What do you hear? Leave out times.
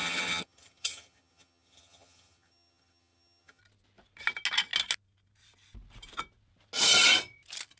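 Steel bar stock being handled: short, scattered scrapes and clinks of metal on metal, some with a brief metallic ring.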